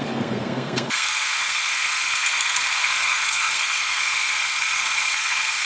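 Chicken and potatoes in sauce sizzling and simmering in a stainless steel wok, a steady hiss with faint scattered pops. In the first second a low hum is heard instead, before the sizzling comes in.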